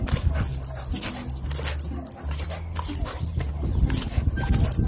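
A dog vocalising in short bursts over a steady low rumble, with many short clicks and rustles.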